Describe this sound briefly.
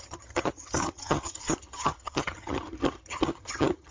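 Hard ice cubes being bitten and chewed.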